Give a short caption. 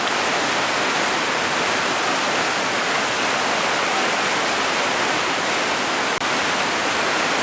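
Fast mountain river rushing through whitewater rapids over boulders: a loud, steady, unbroken rush of water.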